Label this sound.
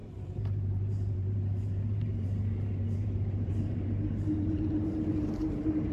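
engine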